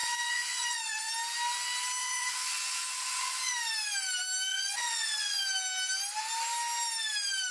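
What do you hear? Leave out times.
Handheld trim router cutting a profile along the edge of a pine board: a loud, high whine that sags in pitch each time the bit bites into the wood and recovers between passes.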